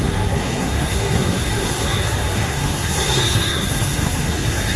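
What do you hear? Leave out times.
C186 Pro remote-control helicopter in flight.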